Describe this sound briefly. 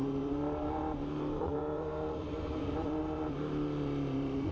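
Honda CBR1000RR-R Fireblade's inline-four engine through an SC Project CRT exhaust.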